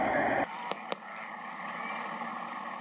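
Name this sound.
engine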